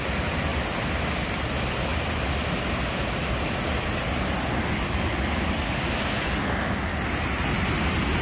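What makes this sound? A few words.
waterfall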